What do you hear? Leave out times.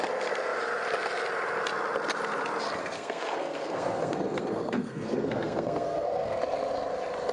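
Skateboard on smooth concrete.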